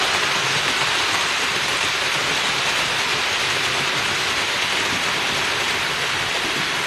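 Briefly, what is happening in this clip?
HO-scale model train running over the layout's track.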